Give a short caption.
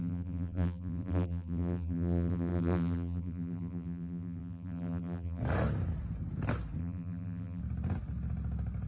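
A Can-Am Outlander XMR 850 ATV's V-twin engine runs as the quad is ridden on 32-inch mud tires.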